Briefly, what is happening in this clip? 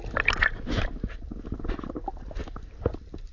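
Underwater sound picked up through an action camera's waterproof housing.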